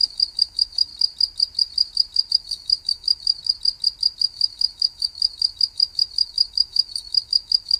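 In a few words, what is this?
cricket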